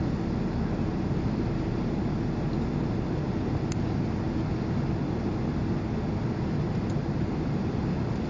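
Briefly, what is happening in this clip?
Steady cabin noise inside a Boeing 767 airliner on descent: an even rumble of engines and airflow with a steady low hum.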